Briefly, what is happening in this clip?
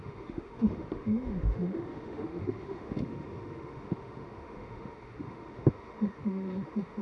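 Underwater sound picked up by a camera in a waterproof housing.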